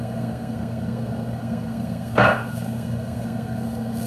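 A single sharp knock with a short ringing tail about halfway through, a drinking cup set down on the counter, over a steady low hum. Near the end, the crackly rustle of a disposable glove being pulled onto a hand.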